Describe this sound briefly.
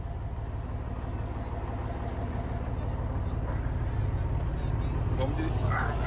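Scania truck's diesel engine idling steadily, heard from inside the cab.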